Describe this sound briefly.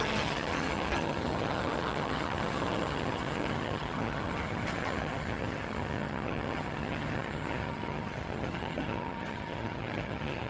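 Passenger coaches rolling over rail joints and points with a rushing noise and irregular wheel clicks.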